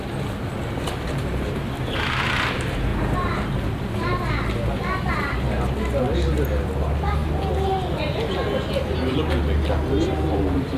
Soundscapes > Urban
Cardiff - Into The Castle Grounds
fieldrecording, City, urban, Cardiff, Citycentre